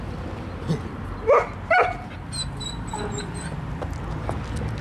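A dog barking twice in quick succession, about half a second apart, about one and a half seconds in.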